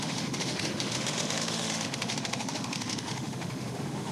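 Mini tractor puller's racing engine idling at the start line, running steadily with a rapid ticking over the low engine note.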